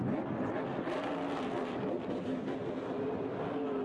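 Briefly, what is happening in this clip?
NASCAR Sprint Cup car's V8 engine held at high revs during a burnout, its pitch wavering up and down as the rear tyres spin and smoke.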